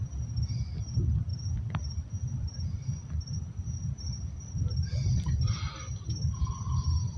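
Night insects trilling in one steady high tone over a low, uneven rumble.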